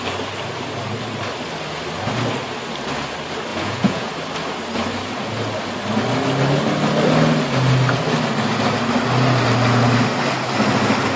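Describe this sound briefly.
Truck engine running under load.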